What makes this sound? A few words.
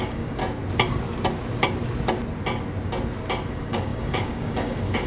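clock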